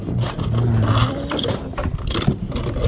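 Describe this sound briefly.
A young child making engine-like play noises with his voice while playing with toys, with clicks and rattles of plastic toys and items being handled.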